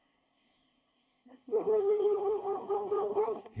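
A dog giving one long, wavering howl that lasts about two seconds, starting about one and a half seconds in.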